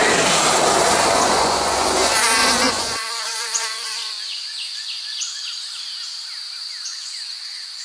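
A rush of noise as an electric dirt bike passes close by on a dirt track, fading away over a few seconds. Then a steady high insect buzz with small bird chirps.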